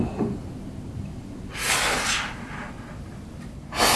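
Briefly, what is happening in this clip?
Unfinished wooden marble-run blocks being set in place.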